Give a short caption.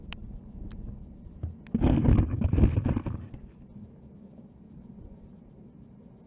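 Homemade underwater camera box (dashcam sealed in a plastic food container) sinking through the water: a steady low rumble with scattered sharp clicks.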